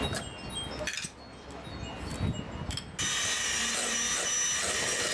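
Electric hand mixer switched on about three seconds in and running steadily, its beaters working cream cheese in a metal bowl. Before it starts there is quieter handling noise with faint high ringing tones.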